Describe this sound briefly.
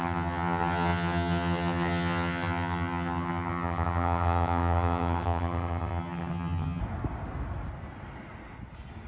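Road traffic passing on a multi-lane street.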